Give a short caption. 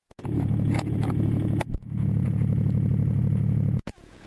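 Kubota diesel tractor engine idling steadily. A click.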